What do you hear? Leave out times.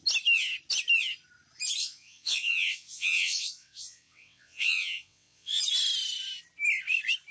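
Oriental magpie-robin (kacer, the pied 'poci' form) singing, full of mimicked notes from other birds.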